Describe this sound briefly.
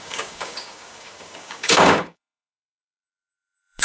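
A house door being opened and pulled shut: a few clicks and knocks.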